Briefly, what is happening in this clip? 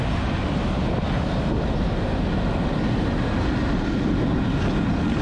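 Train running alongside, heard over a steady, continuous low rumble of wind and travel noise from riding next to it.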